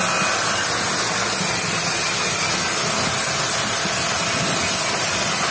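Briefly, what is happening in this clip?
Sweet potato washing machine running steadily, its rollers turning the sweet potatoes, with a constant mechanical whir and a high hiss of water.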